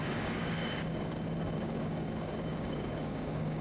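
Steady drone of the Quest Kodiak 100's turboprop engine and propeller heard inside the cockpit at approach power on final, a constant low hum under an even wash of noise.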